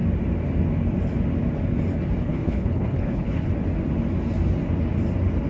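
Steady low background rumble of room noise, with no distinct event.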